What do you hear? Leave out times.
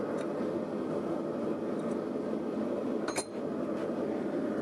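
A steady roar of a gas burner heating the steel.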